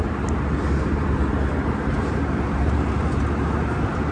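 Steady drone of engine and airflow noise inside a jet airliner's cabin at cruising altitude, a deep rumble with a hiss over it.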